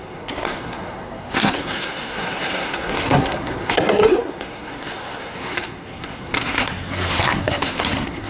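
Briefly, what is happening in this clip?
Rustling and light knocks as a plastic bag and a milk jug are handled and set down on the floor, with a few footsteps.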